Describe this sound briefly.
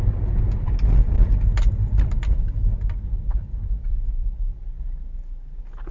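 Car cabin noise while driving: a steady low rumble of engine and road.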